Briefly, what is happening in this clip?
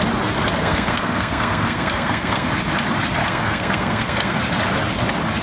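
Müller Martini Ventura book-sewing machine running, a steady mechanical clatter of many fast, even clicks.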